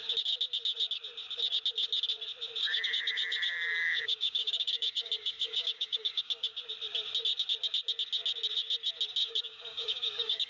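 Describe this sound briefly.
Frog chorus, dense and continuous: a fast pulsing trill sits high and rapid calls sit low, without a break.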